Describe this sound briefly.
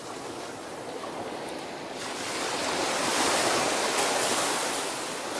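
Small ocean waves breaking on a sandy beach and washing up the shore.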